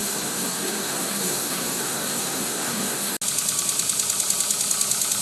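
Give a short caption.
Model oscillating steam engine running, with a fast, even beat of exhaust puffs.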